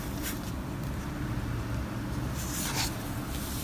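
Near-quiet room with a steady low hum and a few faint rustles and light ticks of fingers handling a baitfish rigged on a double hook and its fishing line on a tabletop. The longest rustle comes about three seconds in, and a sharp tick comes at the very end.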